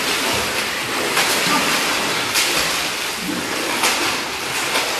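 Pool water splashing steadily as divers in scuba gear thrash at the surface, with a few sharper splashes.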